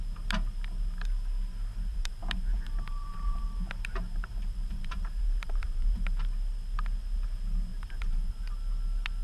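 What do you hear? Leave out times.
Boat's outboard motor running steadily as a low drone, with scattered small clicks and knocks from gear being handled on deck.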